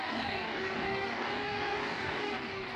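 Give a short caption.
Massey Ferguson tractor's diesel engine running steadily as it pulls a mounted tine tiller through dry soil.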